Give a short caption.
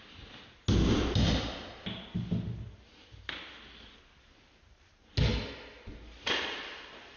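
A series of loud knocks and thuds.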